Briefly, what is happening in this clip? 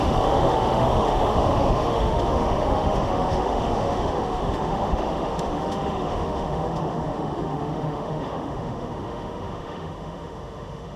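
Driving noise of a 1995 Jeep Wrangler YJ heard from under its chassis: tyres on pavement, wind and drivetrain running steadily at road speed.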